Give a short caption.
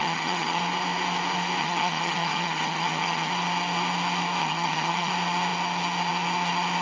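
Electric countertop blender running steadily at full speed, blending milk and yogurt into a milkshake.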